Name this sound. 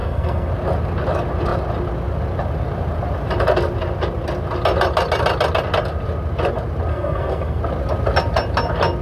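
hydraulic breaker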